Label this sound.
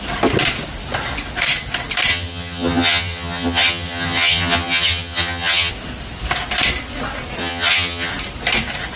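sewer camera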